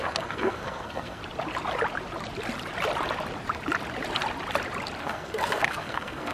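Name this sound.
water lapping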